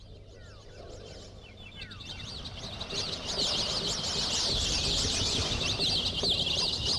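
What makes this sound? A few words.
birds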